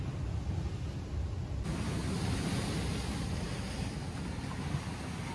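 Sea surf breaking and washing over rocks, with wind rumbling on the microphone. The surf grows louder and hissier about one and a half seconds in.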